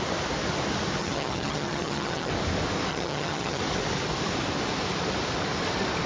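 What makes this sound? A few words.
waterfall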